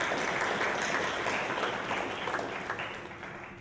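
Audience applauding: a dense patter of many hands clapping that dies away about three seconds in.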